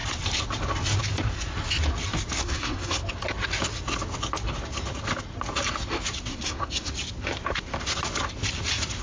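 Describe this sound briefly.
Small plastic and metal door-lock parts scrubbed with paintbrushes in a plastic tub of solvent: bristles scrubbing and irregular small clicks of parts and brush handles against the tub.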